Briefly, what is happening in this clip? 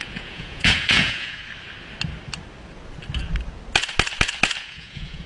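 Rifle gunfire at close range.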